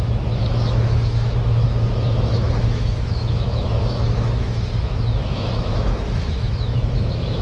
The first bird to sing this morning is a distant skylark.
Brandenburg, Deutschland